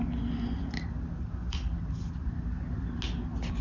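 Small, sharp clicks of a diamond-painting drill pen working on resin drills, two plain ones about a second and a half apart with a few fainter ticks between, over a low steady background hum.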